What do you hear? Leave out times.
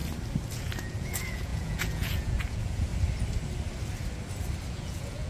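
Outdoor ambience: a steady low rumble with scattered faint clicks and a few short high chirps.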